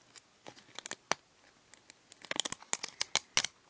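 A sheet of silver peel-off stickers being handled while a sticker is picked off it: scattered small crackles and clicks, a few at first, then a quick run of them in the second half.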